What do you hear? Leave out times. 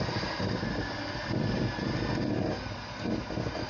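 Handheld electric mixer running, its beaters churning butter chunks and sugar in a stainless steel bowl, with uneven knocking as they hit the lumps and the bowl.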